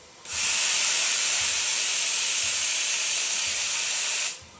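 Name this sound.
compressed air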